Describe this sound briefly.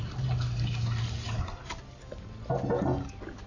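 An Australian Shepherd eating a wet homemade mash of fish, rice and sweet potato from a bowl: wet licking and smacking with small clicks.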